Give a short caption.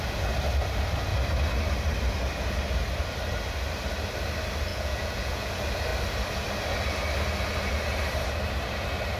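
Freight train of covered hopper cars running steadily across a railway bridge: a continuous low rumble with faint steady high tones above it, mixed with the rush of river rapids.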